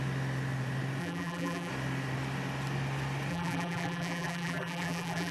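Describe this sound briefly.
Komatsu crawler bulldozer's diesel engine running steadily at constant speed while it pushes a pile of soil, with a thin high whine over the engine note.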